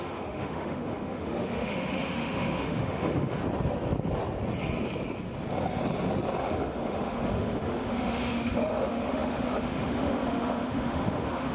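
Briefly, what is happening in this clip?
Wind rushing over the microphone at speed, over a steady road rumble from rolling fast down rough asphalt during a downhill longboard run, with a few brief louder gusts.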